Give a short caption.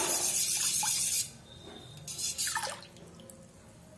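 Steel spoon stirring green chutney water for pani puri in a steel bowl: liquid sloshing and splashing with small clinks of the spoon on the metal.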